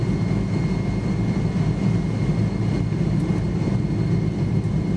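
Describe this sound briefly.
Boeing 777-300ER's GE90 jet engines running at low power, heard as a steady rumble from inside the cabin.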